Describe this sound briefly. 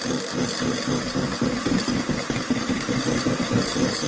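Electric hand whisk running steadily, its beaters rattling against the mixing bowl as sugar is whisked into egg whites to make stiff, glossy meringue.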